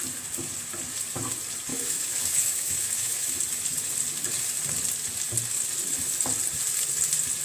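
Sliced onions sizzling in hot oil in a frying pan, a steady hiss, with irregular soft scrapes and taps from a wooden spatula stirring them.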